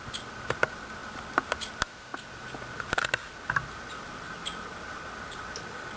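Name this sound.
woodpecker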